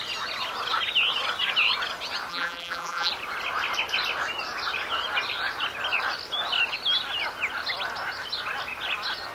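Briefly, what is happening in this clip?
Many small birds chirping at once, a dense, continuous chatter of short calls.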